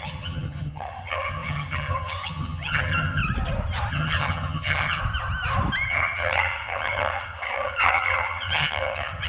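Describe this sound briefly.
A pack of beagles baying and barking on a rabbit's track, many hound voices overlapping without a break, with bouts of low rumble on the microphone.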